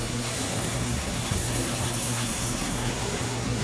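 Steady low hum with a fainter overtone and a light hiss, unchanging throughout: the background hum of the hall and its sound system while no one speaks.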